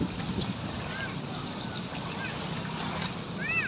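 Small waves of the bay washing against the shore, with a low background of distant voices and a few short, arching high-pitched calls, the loudest near the end.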